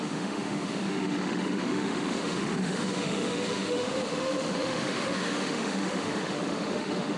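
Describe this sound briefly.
500 Series Shinkansen pulling out of the station and accelerating.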